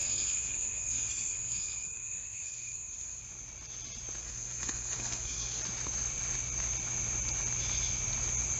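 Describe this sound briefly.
Night chorus of crickets: a steady high-pitched trill.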